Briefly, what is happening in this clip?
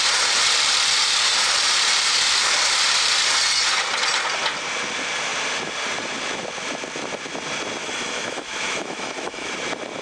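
Hydraulic paving-block press (HJM 6 MPP) running steadily as its control levers are worked.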